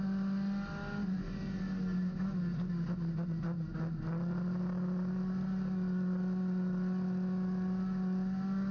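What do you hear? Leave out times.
Four-cylinder Econo4 dirt-track race car's engine, heard from inside the car, running hard at high revs and dipping in pitch several times before climbing again as the driver lifts for the turns.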